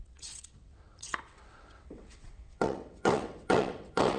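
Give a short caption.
Mallet blows on the metal front end of an Economy Power King tractor.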